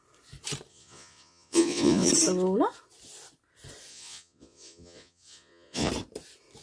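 Small clicks and knocks of craft tools and ribbon being handled on a tabletop. About two seconds in there is a louder clatter that ends in a short rising squeak, and there is another knock about six seconds in.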